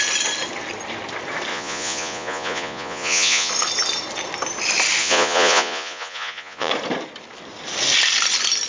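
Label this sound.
glass bottles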